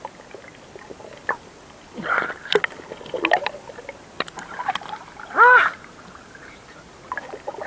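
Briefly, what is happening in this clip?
Muffled underwater gurgling and sloshing heard through a submerged camera, with scattered clicks and knocks.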